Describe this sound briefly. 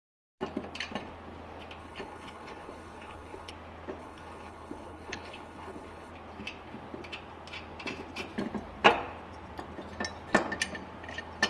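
Irregular small clicks and knocks of a mower deck belt pulley being handled and worked onto its spindle, sliding over and twisting onto three mounting bolts.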